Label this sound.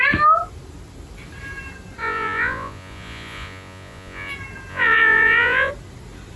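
cat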